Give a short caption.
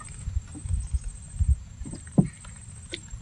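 Small wooden boat on the water: irregular knocks and taps on the hull over a steady low rumble, with a faint high-pitched tone throughout.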